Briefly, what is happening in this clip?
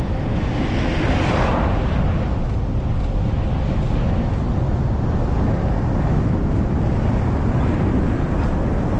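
City bus driving along a road: a steady low rumble of engine and tyres.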